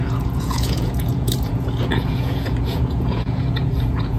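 Close-up chewing of a mouthful of fried, breaded lobster tail, with scattered faint crackles, over a low steady hum.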